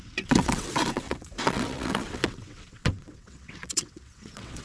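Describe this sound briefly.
Irregular knocks, clicks and rustles from handling gear on a fishing kayak, with a few duller thumps.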